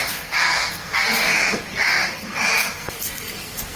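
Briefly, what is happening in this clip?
A crow cawing over and over.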